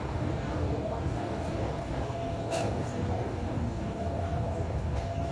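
Modernised MTR Metro-Cammell electric train running, heard from inside the car: a steady low rumble with a faint steady whine, and a single sharp click about two and a half seconds in.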